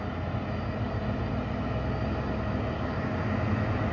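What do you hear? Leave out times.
Diesel engines of heavy cargo trucks running under load as they pull up a steep hill road, steady and loud.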